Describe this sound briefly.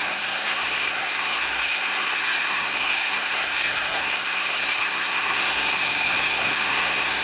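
Craftsman variable-speed wood lathe running with a wooden blank spinning on the spindle, a steady motor hum and whine. It gets louder in about five steps, its pitch shifting at each, as the speed is turned up.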